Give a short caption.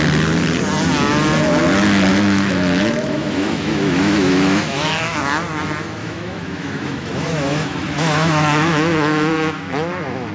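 Motocross dirt bike engines revving hard on a race track, their pitch rising and falling rapidly as the throttle is worked.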